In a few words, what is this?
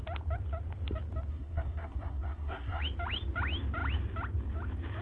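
hare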